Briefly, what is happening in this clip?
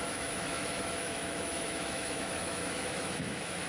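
A parked twin-engine business jet's turbofan engines running at idle, a steady rushing noise with a thin high whine.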